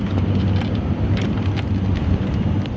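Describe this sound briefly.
Shopping cart rolling over a tiled floor: a steady low rumble from the wheels, with the wire basket rattling and irregular clicks as the wheels cross the tile joints.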